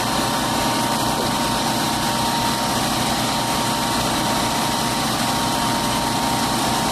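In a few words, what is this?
machine hum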